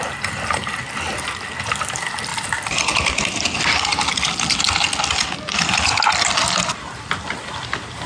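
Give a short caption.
Hand-cranked meat grinder mincing raw meat and onion: a dense wet crackling as the meat is forced through the cutting plate.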